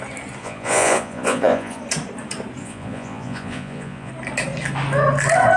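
Close eating sounds of cooked blue swimmer crab: wet sucking bursts and small shell clicks as meat is drawn from the pieces. Near the end a louder, drawn-out high whining tone comes in.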